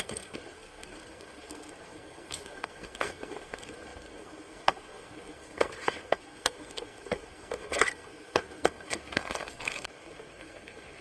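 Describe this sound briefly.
Coffee beans rattling and clicking as they are poured from a crinkling plastic bag into a stainless steel hand coffee mill.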